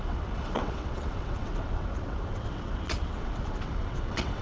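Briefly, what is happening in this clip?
A few light, sharp wooden knocks and clicks, five in all, as small pieces of wood and a hatchet are handled on a tree-stump chopping block.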